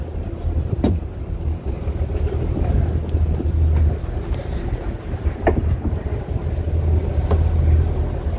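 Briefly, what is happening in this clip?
Sportfishing boat's engine running with a steady low hum, under wind buffeting the microphone and water rushing past the hull, with a few sharp knocks.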